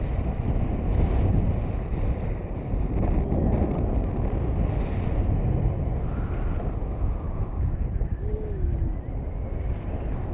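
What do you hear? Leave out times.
Wind rushing over a pole-mounted camera's microphone during a tandem paraglider flight, a steady rumbling buffet.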